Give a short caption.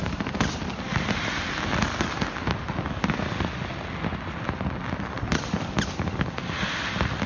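Fireworks display: many shells bursting in quick succession, sharp bangs and crackles over a continuous low rumble.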